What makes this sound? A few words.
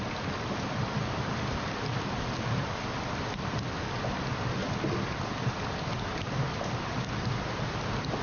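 pouring water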